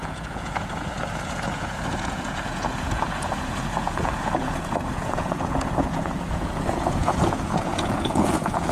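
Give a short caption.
Renault Mégane coupé driving slowly over a rocky desert track: the engine runs low and steady while the tyres crunch and click over loose stones, growing louder as the car approaches.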